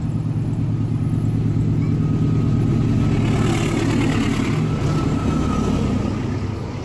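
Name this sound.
train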